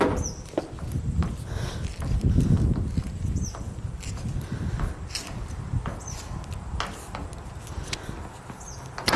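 Scraping and clicking from a hand deburring tool chamfering the cut end of blue plastic compressed-air tubing, among scattered handling knocks, with one louder scraping knock shortly before the end.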